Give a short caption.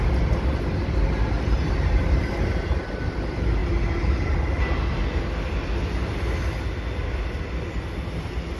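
Autorack cars of a CN freight train rolling past: a steady rumble of wheels on rail that grows a little quieter.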